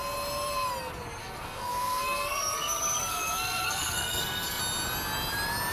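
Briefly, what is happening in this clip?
Ducati V21L electric racing motorcycle at speed, heard on board: a high whine from its electric motor and drivetrain.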